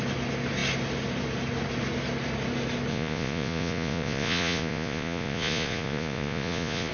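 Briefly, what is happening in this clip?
Fire engine's engine and pump running steadily as a low, even drone, with the hiss of a fire hose spraying water and a few scattered clicks.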